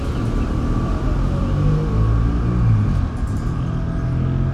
At the tram stop, cold and windy, the wires aboves start moving one against another.
PCM-M10 internal microphones.